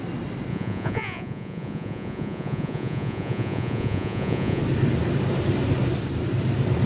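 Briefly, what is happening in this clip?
Metro-North passenger train rolling past as it pulls out of the station.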